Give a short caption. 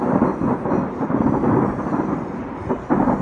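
Many fireworks exploding over a city, their overlapping bangs and crackles merging into a continuous rumble.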